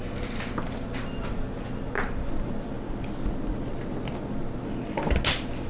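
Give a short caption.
Knife cutting carrots on a wooden cutting board: scattered taps and crunches.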